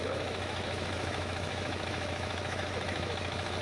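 Steady low hum and background noise picked up through the stage microphone and public-address system during a pause in speech; an even drone with no changes.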